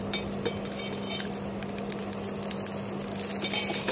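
Cooking oil heating in a metal pan, crackling and spitting with small clicks as it meets leftover water droplets, the crackle thickening near the end. A steady low hum runs underneath.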